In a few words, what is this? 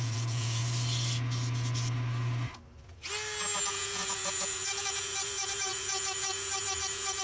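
rotary tool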